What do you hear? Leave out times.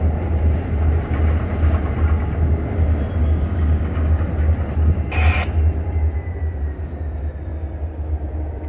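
Freight boxcars rolling slowly along the rails with a steady low rumble and faint, thin wheel squeals.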